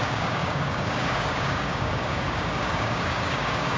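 Heavy tropical rain pouring down in a steady hiss, over the low, even hum of an idling diesel dump-truck engine.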